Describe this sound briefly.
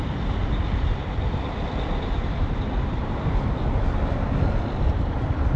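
Steady low rumble of a car driving slowly through a parking lot.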